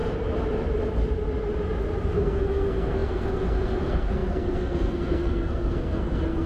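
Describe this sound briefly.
Subway train running, heard from inside the passenger car: a steady loud rumble with a whine that slowly falls in pitch as the train slows into a station.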